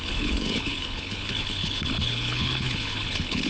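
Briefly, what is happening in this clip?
KTM 300 two-stroke dirt bike engine revving up and down.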